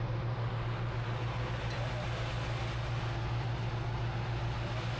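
Docked fast ferry's diesel engines running at idle, a loud, steady low hum.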